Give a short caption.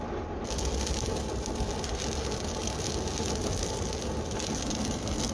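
Fire burning in a homemade coal forge, crackling and popping over a steady whir from the electric blower feeding air under the fire pot.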